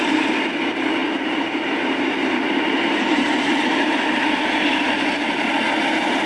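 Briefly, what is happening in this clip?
Train running, a steady continuous rail noise with no breaks.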